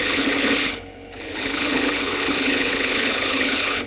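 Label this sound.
wood lathe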